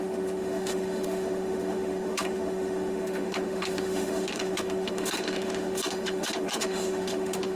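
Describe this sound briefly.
Hand tools clicking on metal bolts and hardware as a rack is bolted down to a snowmobile's tunnel: scattered sharp clicks.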